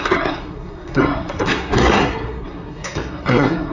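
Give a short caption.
A series of knocks and thuds, like doors or cupboards.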